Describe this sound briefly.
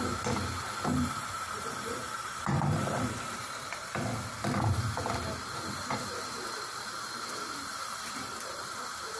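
Vegetable batter frying in an oiled pan: a faint, steady sizzle.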